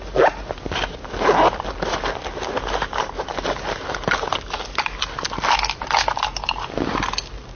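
Irregular crunching and crackling snaps from hands working dry tinder and kindling for a campfire, stopping about seven and a half seconds in.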